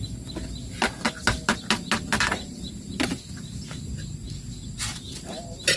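A spatula knocking and scraping against a wok as fried corn rice is scooped out onto a plate. There is a quick run of sharp clicks about half a second in, then a few scattered knocks.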